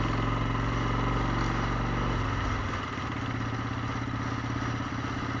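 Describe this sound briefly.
Motorcycle engine running steadily under way.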